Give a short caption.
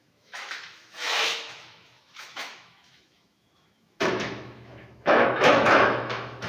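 A series of loud knocks and bangs with a room echo.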